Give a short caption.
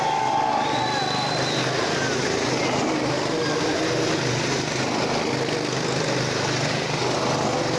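Motorcycle engine running steadily at high revs as it circles the wall of a wall-of-death drum.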